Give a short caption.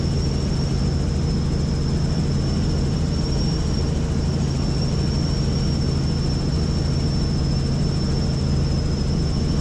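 Helicopter running steadily: a low drone with a constant high whine above it, unchanging throughout.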